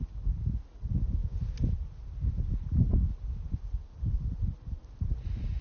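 Wind buffeting a phone's microphone outdoors: an irregular low rumble that swells and dips in gusts, mixed with some handling rustle.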